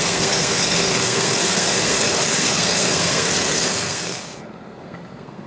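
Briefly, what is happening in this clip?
Kitchen tap running in a steady stream into a full stainless steel sink, splashing onto the water.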